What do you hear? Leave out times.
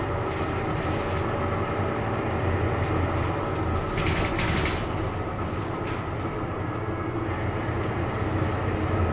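Renault RVI PR 100.2 city bus heard from inside while driving: the diesel engine and driveline running with a steady low drone and a whine that drifts slowly in pitch with speed, over rattling of the body and fittings. Several short hisses break in.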